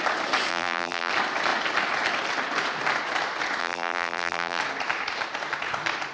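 Audience applauding, a dense patter of many hands clapping that starts to die down near the end.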